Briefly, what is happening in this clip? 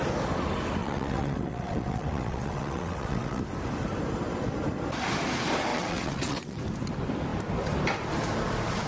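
Wind buffeting the microphone of a handheld camera outdoors: a steady, rumbling noise with no speech, shifting in strength a few times.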